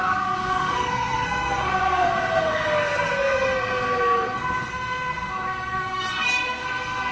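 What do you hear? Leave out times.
Emergency vehicle sirens: a two-tone siren alternating steadily between a high and a low note.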